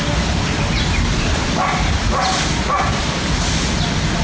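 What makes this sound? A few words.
dog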